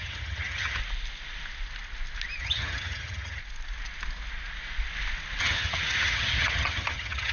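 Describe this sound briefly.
Mountain bike riding down a dirt and gravel trail: wind noise on the microphone over the hiss of the tyres on the loose surface. Sharp clattering knocks come from the bike going over bumps.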